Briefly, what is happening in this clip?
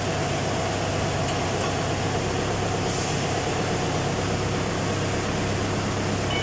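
Forklift engine running steadily.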